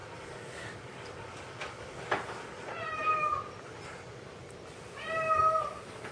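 A toddler's two short, high, steady vocal calls, each under a second, with a single sharp click just before the first.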